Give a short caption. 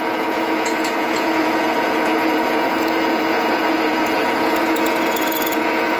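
Milling machine spindle running steadily with a 6 mm drill bit cutting into a round axle blank.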